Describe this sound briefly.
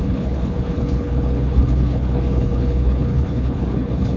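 Cabin noise of an Embraer E175's GE CF34-8E turbofan engines at low thrust as the jet taxis onto the runway: a steady low rumble under a high engine whine.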